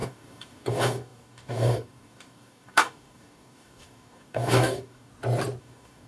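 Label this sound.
sewing machine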